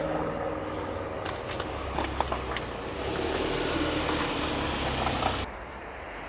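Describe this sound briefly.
Ford Transit Custom van's engine idling: a steady low hum with a few faint clicks.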